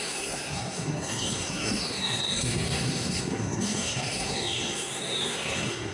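A high-pitched squeal that slides up and down in pitch, in two long spells with a brief break about three and a half seconds in, over a low rumble.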